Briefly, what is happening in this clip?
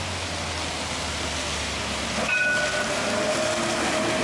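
Electric tram approaching and passing on wet tracks.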